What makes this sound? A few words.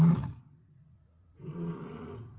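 big cat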